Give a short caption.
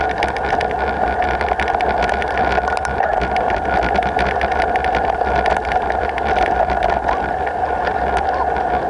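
Mountain bike rolling over a rough dirt trail, picked up by a bike-mounted camera: a steady drone with a low rumble, broken by frequent clicks, knocks and rattles as the bike bumps over stones.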